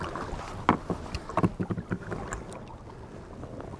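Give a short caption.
Water splashing against the side of a boat as a northern pike is held in the water and released.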